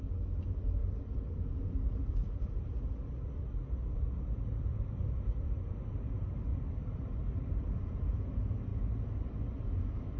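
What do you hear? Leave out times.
Inside the cabin of a Volkswagen Polo GT TSI while driving: a steady low rumble of engine and road noise.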